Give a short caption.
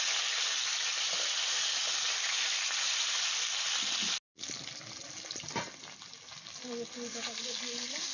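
Hot oil sizzling in a kadai as pieces of fried rui fish and chui jhal stems are stir-fried with a metal spatula.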